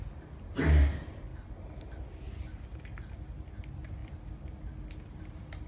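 A single short thump about half a second in, followed by faint scattered light ticks.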